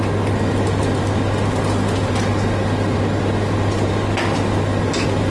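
Classroom room tone: a steady low hum under a soft noise floor, with a few faint clicks and two short knocks about four and a half seconds in.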